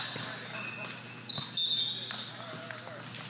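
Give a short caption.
Indoor volleyball play.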